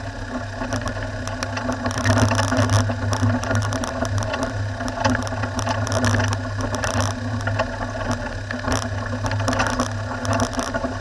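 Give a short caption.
A 4WD vehicle's engine running steadily at low speed over a rough gravel track, with many short knocks and rattles from the vehicle and the stones under the tyres.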